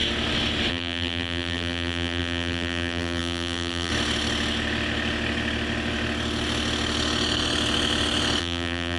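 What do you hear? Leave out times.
Jon boat's outboard motor running steadily at speed.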